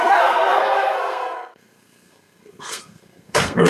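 The intro's sound of many overlapping voices shouting fades out over the first second and a half. After a short silence comes a brief faint sound, then a sudden thump with a short voice sound near the end.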